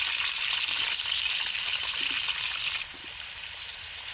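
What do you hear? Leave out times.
Thin potato slices sizzling in hot oil in a wok.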